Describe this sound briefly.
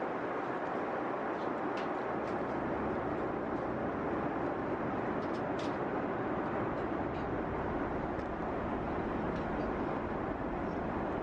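Steady rushing cabin noise of a jet airliner: engine and airflow noise heard from inside the passenger cabin, with a few faint clicks.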